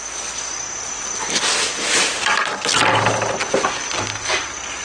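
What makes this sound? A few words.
footsteps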